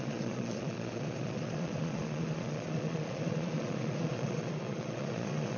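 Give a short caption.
Volvo B9TL double-decker bus's diesel engine and drivetrain droning steadily over road noise, heard from inside the passenger cabin while the bus is under way.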